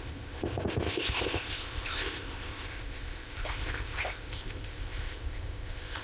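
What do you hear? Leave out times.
Waterside ambience: a steady low wind rumble on the microphone with light water lapping and scattered faint ticks.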